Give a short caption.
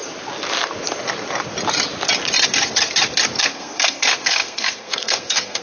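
Flat-bladed steel spade chopping and scraping overgrown turf off a concrete kerb: sharp metal-on-concrete strikes in bursts.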